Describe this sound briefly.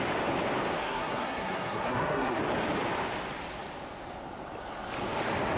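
Black Sea surf breaking and washing up a sandy shore.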